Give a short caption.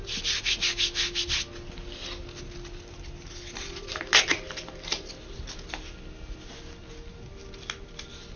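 Kinesiology tape being applied to bare skin: backing paper peeled and torn off the tape, and strips rubbed down onto the back by hand.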